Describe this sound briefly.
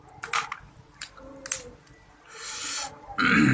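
Crab shell being cracked and pulled apart by hand and eaten, with irregular sharp cracks and chewing.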